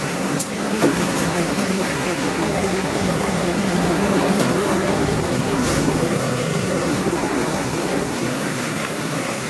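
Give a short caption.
Steady mechanical din of large industrial washing machines and tumble dryers running in a commercial laundry, with a low hum and a few faint knocks.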